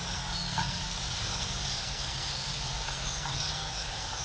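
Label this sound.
birds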